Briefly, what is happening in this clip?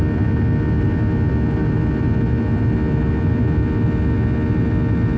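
Steady cabin noise of a Boeing 737-800 climbing after takeoff, heard beside the wing.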